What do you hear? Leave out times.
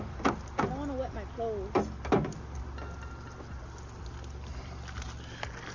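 Portable car-mounted camp shower running: a steady low hum with water spraying onto gravel.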